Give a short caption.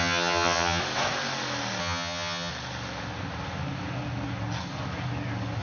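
Mini two-wheel-drive pulling truck's engine at full throttle hauling the sled.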